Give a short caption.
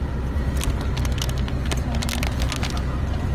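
Steady low hum of a car's engine idling, heard from inside the cabin, with a few faint clicks now and then.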